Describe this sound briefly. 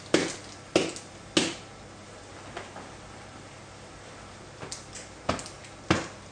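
Glass loaf dish full of raw chicken-loaf mixture knocked down again and again to pack the mixture: sharp knocks, four in quick succession.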